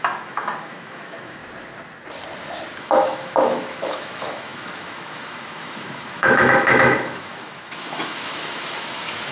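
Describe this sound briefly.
Chopped onion frying in olive oil in a non-stick pan.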